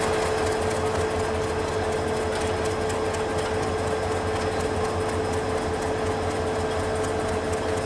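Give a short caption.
Diesel locomotive running slowly in reverse, a steady engine drone with one constant whine, easing slightly as it draws away. Faint clicks of wheels over rail joints.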